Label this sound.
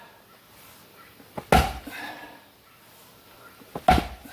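splitting maul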